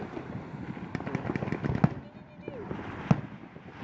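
Aerial fireworks going off: a quick run of crackles and pops, with two sharper bangs about two seconds in and just after three seconds.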